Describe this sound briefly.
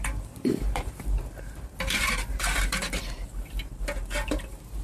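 A ceramic bowl of blanched potato halves being tipped to drain off water: a few sharp clinks of crockery.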